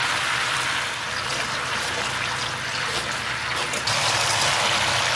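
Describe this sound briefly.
Hot oil sizzling as food fries, with a spatula stirring and scraping in a metal pan.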